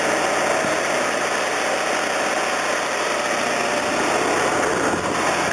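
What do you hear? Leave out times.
Engine-driven equipment on a work bucket truck running steadily with an even hum.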